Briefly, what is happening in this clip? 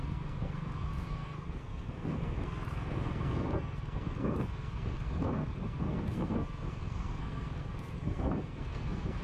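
Motor vehicle driving along a road: steady engine and road rumble, with some wind on the microphone.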